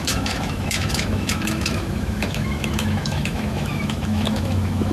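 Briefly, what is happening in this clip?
Several cats crunching dry kibble from a metal tray, with irregular sharp clicks of kibble and teeth against the metal. A steady low hum runs underneath.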